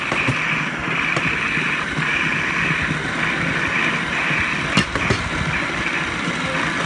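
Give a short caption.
Steady running noise of a rail vehicle travelling along the track, its motor drone and wheel noise continuous.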